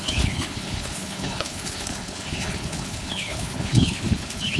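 Horse's hooves striking the sand footing of a riding arena: dull, irregular thuds as the horse canters past, with the strongest about four seconds in.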